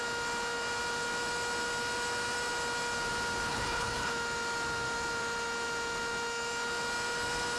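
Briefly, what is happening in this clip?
Sunnysky 2204 brushless motor spinning a 6x4.5 propeller on a foam flying wing, heard close up from a camera strapped to the airframe: a loud steady high drone over a rush of wind.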